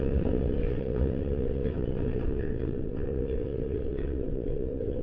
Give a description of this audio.
contact microphones on a fence